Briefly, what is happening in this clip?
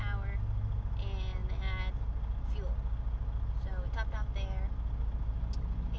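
A semi-truck's diesel engine idling with a steady low rumble, heard inside the cab under a woman's talking.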